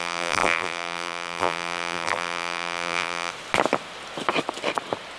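Flat stones clacking against other stones as they are set down by hand, in separate sharp knocks. The two loudest come about half a second in and just before four seconds, with smaller scrapes and clicks between and a run of lighter taps and rustles near the end as dry grass is handled among the stones.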